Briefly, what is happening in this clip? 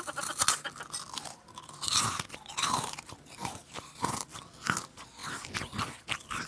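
Crunchy puffed snack chips bitten and chewed close to a small handheld microphone, a rapid run of crisp crunches.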